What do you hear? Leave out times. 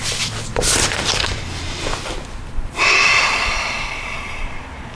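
Paper crinkling and rustling as it is handled, with scattered light clicks and knocks.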